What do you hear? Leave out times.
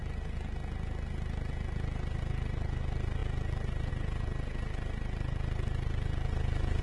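Helicopter rotor and engine noise: a rapid low thudding with a thin steady whine above it, slowly growing louder.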